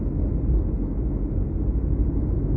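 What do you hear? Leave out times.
Steady low rumble of a vehicle travelling along a road at about 40 km/h.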